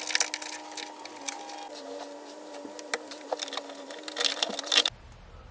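Small clicks and scrapes of a screwdriver and wire ring terminals being fastened to the screw terminals of a blade fuse block, over faint steady tones. The clicking is busiest at the start and again near the end, then stops suddenly, leaving a low hum.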